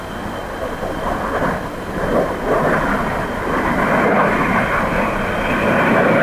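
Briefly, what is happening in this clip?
Avro 707 delta-wing jet, with its single Rolls-Royce Derwent turbojet, flying past.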